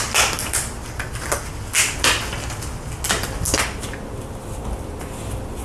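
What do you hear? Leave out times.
Disposable gloves being handled and pulled on.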